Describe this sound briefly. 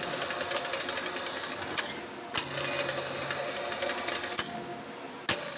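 Electric hoist motor with an electromagnetic disc brake, running with a steady high whine on test after a brake-lining replacement.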